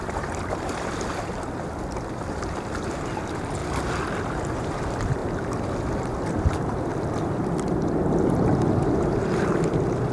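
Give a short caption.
Harbour water lapping, a steady wash that slowly grows louder.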